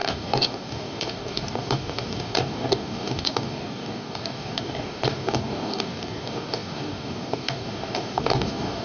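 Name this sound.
wire on nails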